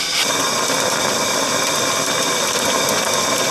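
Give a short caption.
Gas torch flame burning with a steady noise, heating a seized exhaust-manifold nut so the stuck bolt can be broken free.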